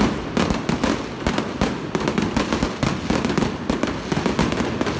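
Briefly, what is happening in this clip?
Aerial fireworks display: shells bursting overhead in a continuous barrage, sharp bangs and crackles following one another in quick succession.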